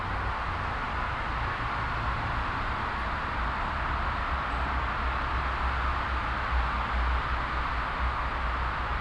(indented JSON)
{
  "title": "Brück, Köln, Deutschland - Refrath, footway tunnel under highway A4",
  "date": "2013-07-18 15:00:00",
  "description": "Inside another narrow footway tunnel underneath the highway A4. The sound of the constantly passing by traffic that is resonating inside the concrete tube.\nsoundmap nrw - social ambiences and topographic field recordings",
  "latitude": "50.95",
  "longitude": "7.11",
  "altitude": "82",
  "timezone": "Europe/Berlin"
}